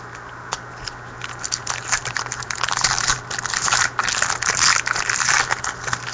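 Foil wrapper of a trading-card pack being torn open and crinkled: crackly rustling that starts about one and a half seconds in and is loudest about five seconds in.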